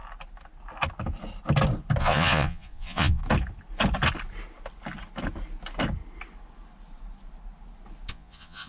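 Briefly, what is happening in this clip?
Plastic dashboard drawer of a Suzuki Alto Lapin being handled and slid in and out by hand.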